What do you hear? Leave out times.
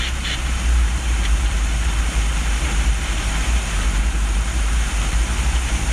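Cessna 150E in flight, heard from a camera strapped to its main landing gear: the engine and propeller drone under heavy wind rush on the microphone.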